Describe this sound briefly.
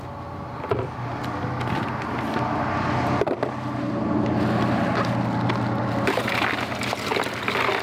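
A bag of ice torn open and emptied into a plastic cooler: plastic crinkling and ice cubes clattering.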